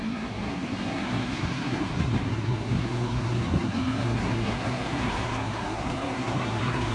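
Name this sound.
truck engine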